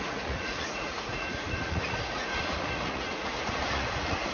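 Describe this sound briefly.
BNSF intermodal freight train's flatcars loaded with highway trailers rolling past.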